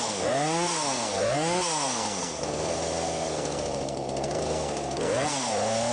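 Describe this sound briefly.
Poulan Woodshark two-stroke chainsaw idling.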